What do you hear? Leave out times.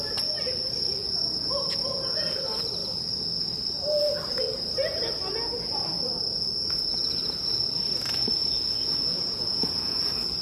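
Insects singing in a steady, high-pitched chorus, one unbroken drone.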